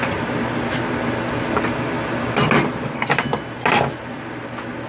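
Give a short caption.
Bench drill press running with a steady hum while drilling copper sheet.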